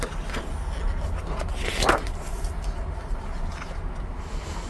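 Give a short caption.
Large photobook's thick glossy pages being turned by hand: soft paper rustling.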